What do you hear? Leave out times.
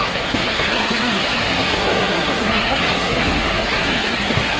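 Spring water gushing from a cluster of outlet pipes and splashing steadily into a concrete basin.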